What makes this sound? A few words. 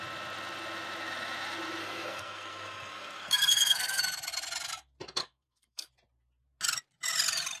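metalworking tools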